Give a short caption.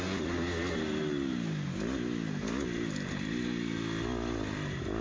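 Motocross bike engine heard from on board, revving up and down as the rider accelerates, shifts and rolls off between corners.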